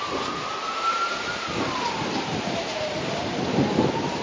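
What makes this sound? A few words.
siren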